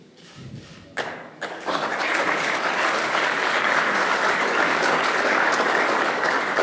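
Audience applauding: a few first claps about a second in, then steady applause from a room full of people.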